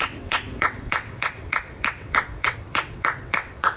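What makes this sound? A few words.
hand clapping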